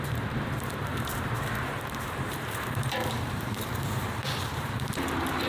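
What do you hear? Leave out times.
Sausages in natural casing sizzling and crackling on an oiled grill grate over a fire, with about five sharp pops.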